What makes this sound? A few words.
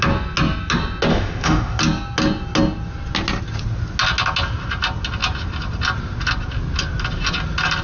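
hammer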